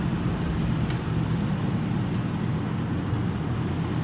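Steady low hum of a stationary car heard from inside the cabin, with one faint tick about a second in.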